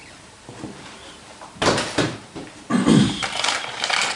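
Packaging rustling and crinkling as a parcel of coins is handled and opened: a sharp rustle about two seconds in, then steadier crackly rustling from about three seconds on, with a short low grunt-like sound at about three seconds.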